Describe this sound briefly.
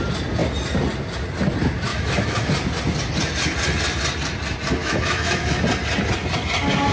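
Passenger coaches of an Indian Railways express rolling past close by, their wheels clattering over the rail joints in a steady run of clicks and clanks.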